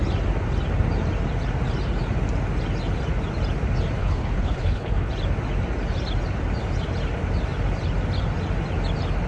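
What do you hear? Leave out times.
Steady low drone of semi-truck diesel engines running in a truck stop lot, with frequent short, high chirps over it.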